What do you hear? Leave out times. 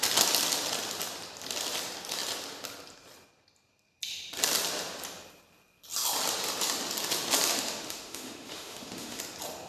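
Plastic chip packets crinkling and rustling as they are handled and torn into, mixed with crunching of puffed corn snacks being chewed.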